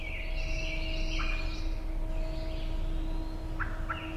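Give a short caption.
Wild turkey gobbler gobbling repeatedly, with songbirds calling and a faint steady hum underneath.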